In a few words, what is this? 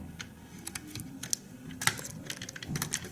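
instrument cluster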